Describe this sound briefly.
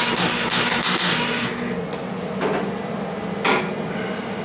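Electric arc welding on a steel motorcycle frame.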